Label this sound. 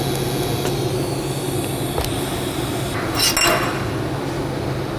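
metal tubing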